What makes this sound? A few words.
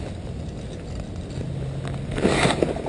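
footsteps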